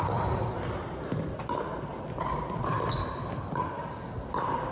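Pickleball paddles striking a hard plastic pickleball in a rally: about five sharp pocks, irregularly spaced, each with a short ring echoing off the gymnasium walls.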